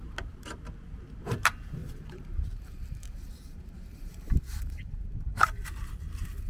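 Low wind rumble on the microphone with a few sharp clicks and knocks, the loudest about one and a half, four and five seconds in, as a CCS charging plug is handled.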